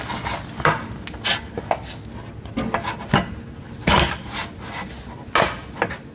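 Wooden spoon stirring and beating a stiff choux pastry dough in a metal saucepan: irregular knocks and scrapes of the spoon against the pot, the loudest about halfway through, as the dough comes together into a ball.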